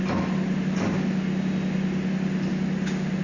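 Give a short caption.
Steady electric machine hum, one even low tone with no change in level.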